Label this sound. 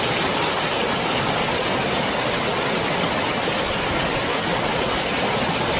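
stream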